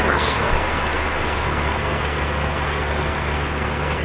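Steady whooshing noise with a low hum under it, like the cooling fans of bench test equipment, and a brief hiss about half a second in.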